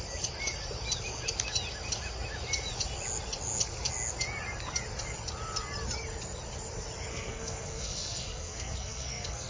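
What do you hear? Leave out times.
Outdoor bird ambience: many small birds chirping and calling, with short high chirps scattered throughout, over a steady low rumble.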